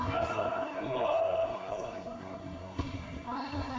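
Basketball bouncing on a hardwood gym floor with a few low thuds during play, under shouting voices that echo in a large sports hall.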